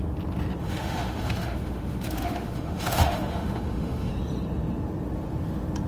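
Steady low hum of a car idling, heard from inside the cabin, with a few faint clicks and rustles; the clearest comes about two and a half seconds in.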